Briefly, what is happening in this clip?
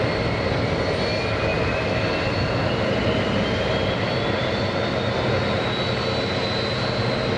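BAe 146-200's four turbofan engines running at low power with a steady rushing noise and a high whine.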